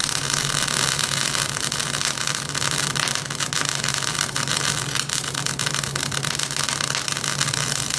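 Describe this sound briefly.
Electric arc welding on a trailer hitch: a continuous crackling sizzle full of tiny pops over a steady low hum.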